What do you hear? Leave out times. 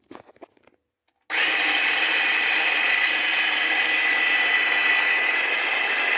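Electric mini food chopper motor running steadily while puréeing chickpeas into hummus.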